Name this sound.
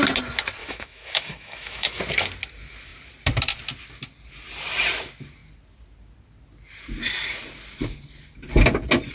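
handling noise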